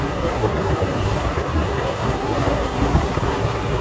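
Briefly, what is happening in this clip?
Steady noise of a boat under way, with its engine running, its wake churning the water behind it, and wind buffeting the microphone.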